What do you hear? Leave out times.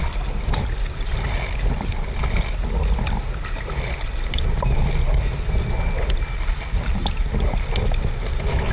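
Kayak moving on a river: water splashing and running past the boat over a low rumble, with irregular knocks and splashes scattered through.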